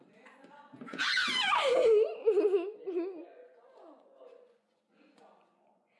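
A loud, high-pitched laugh starting about a second in. It slides down in pitch and wavers for about two seconds, then trails off into quieter voice sounds.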